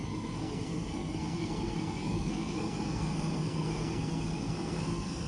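Diesel engine of a harbour workboat running close alongside, a steady low hum, over the churn of its propeller wash.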